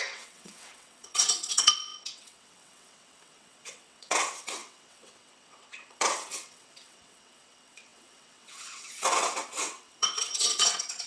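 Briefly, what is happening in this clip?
Tomato ketchup being squeezed and shaken out of a plastic squeeze bottle into a glass bowl.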